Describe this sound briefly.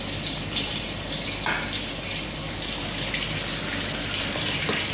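Pieces of coated fish sizzling in hot oil in a wok. The hiss starts as the first piece goes in and grows louder as more are added, with scattered pops and crackles.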